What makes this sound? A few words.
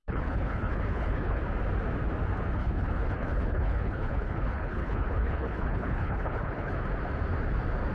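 traffic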